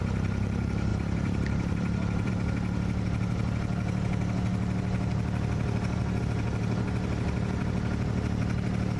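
Boat's engine running steadily, an even low drone that holds one pitch throughout.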